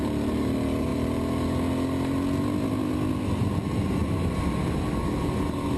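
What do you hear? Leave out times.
Motorcycle engine running under way on a dirt road, its pitch rising and falling repeatedly as the throttle opens and closes.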